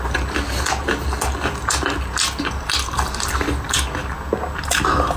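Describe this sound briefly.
Close-miked mukbang eating sounds: a person biting and chewing spicy crayfish and battered fried food, with many short crunches and clicks one after another.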